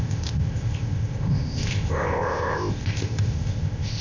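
A young kitten gives one short mew about two seconds in, over a steady low hum and a few faint clicks.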